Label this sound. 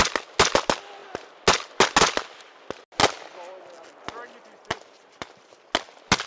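rifle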